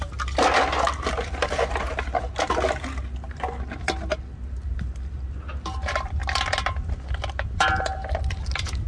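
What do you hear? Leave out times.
Clattering knocks and clicks of empty plastic bottles and an aluminium basin being handled and set down on the ground, with a few ringing metallic clinks from the basin later on. A steady low rumble runs underneath.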